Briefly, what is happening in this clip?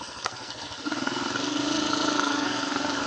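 Off-road motorcycle engine running at low revs.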